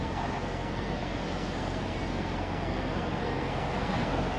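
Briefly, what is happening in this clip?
Freightliner Cascadia semi trucks driving slowly past one after another, their diesel engines running with a low steady drone that grows louder as a truck comes closer.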